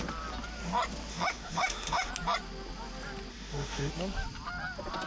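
Flock of Canada geese honking, many overlapping calls, with a run of about five louder honks between a half and two and a half seconds in.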